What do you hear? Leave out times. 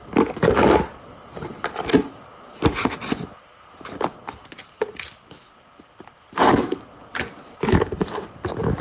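Plastic shrink-wrap being torn and peeled off a cardboard trading-card box, crinkling and crackling.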